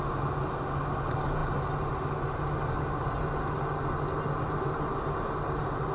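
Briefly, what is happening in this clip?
Steady engine and road noise heard from inside a moving car's cabin, with a constant low hum.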